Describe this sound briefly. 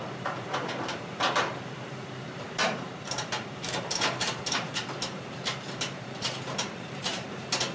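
Irregular sharp clicks, knocks and short rattles of gear being handled at a vehicle, in clusters, over a steady low background rumble.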